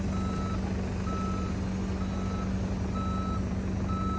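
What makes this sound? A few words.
reversing alarm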